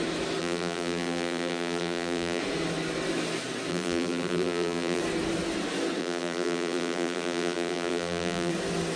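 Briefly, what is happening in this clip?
Upright vacuum cleaner running steadily over a heavily soiled carpet, its motor humming as the brush pulls up crunchy grit and debris.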